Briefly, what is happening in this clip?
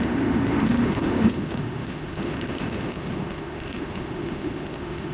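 A tiny metal spoon stirring minced meat in a small glass bowl: light, irregular clicks and scrapes of spoon against glass, coming in quick clusters.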